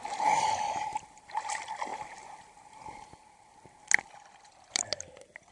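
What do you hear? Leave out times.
Water sounds around a camera in and at the surface of a lake.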